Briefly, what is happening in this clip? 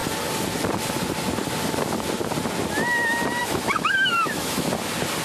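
Speedboat under way: a steady run of engine and rushing water, with heavy wind buffeting on the microphone.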